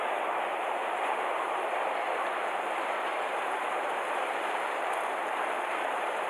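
Metro escalator running: a steady, even mechanical noise from the moving steps and drive.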